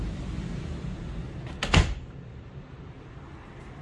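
A closet door being swung shut: a couple of light clicks, then a short, sharp knock of the door and latch about halfway through. The steady low rumble before it drops off once the door is closed.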